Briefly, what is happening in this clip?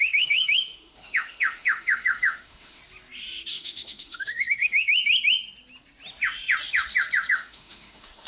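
Chestnut-capped babbler singing.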